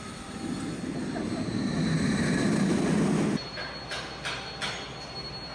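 Mandrill Mayhem roller coaster train running along its track on an empty test cycle, its rumble and wheel noise building over about three seconds and then cutting off suddenly, followed by a few sharp clunks.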